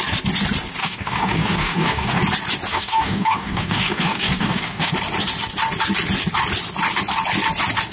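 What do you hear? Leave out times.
Tractor-mounted chain trencher digging through dry soil: a continuous dense clatter of the digging chain and its teeth, over the tractor engine running steadily.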